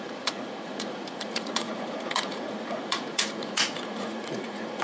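Irregular sharp plastic clicks and taps from a 3D-printed plastic front panel being handled and turned over, about ten in a few seconds.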